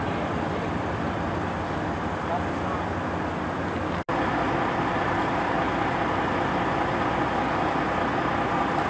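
Steady rumble of vehicle engines and roadway traffic with faint voices under it, cut off for an instant twice, about halfway and near the end.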